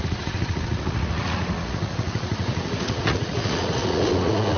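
Vehicle engine idling steadily, a low, fast-pulsing hum, with a single short click about three seconds in.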